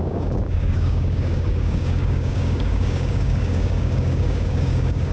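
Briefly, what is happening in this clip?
Cruise boat's engine running steadily under way, a constant low drone with a faint steady tone above it, with wind rumbling on the microphone.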